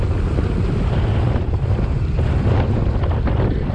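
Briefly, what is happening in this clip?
Wind buffeting an action camera's microphone while a gravel bike rolls along a dirt road.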